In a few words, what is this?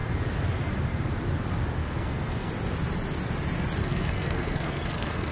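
road traffic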